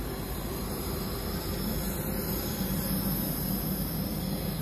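Steady rushing roar of an airliner in flight, heard from inside its lavatory, with a low hum running beneath it.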